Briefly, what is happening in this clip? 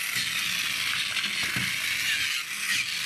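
Toy car's motor and plastic gears whirring steadily as it drives across a wooden tabletop.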